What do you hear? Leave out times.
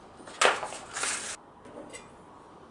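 A metal scraper rubbing over plastic film on a circuit board, spreading UV solder mask underneath.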